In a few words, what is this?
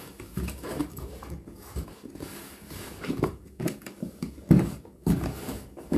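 cardboard box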